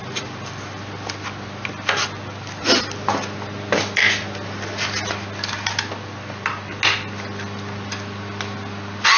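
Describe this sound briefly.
Scattered clicks and knocks of hand tools and bar clamps being handled around a wooden frame.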